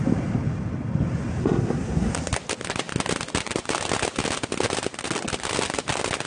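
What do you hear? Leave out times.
TNT Pink Diamonds fountain firework burning.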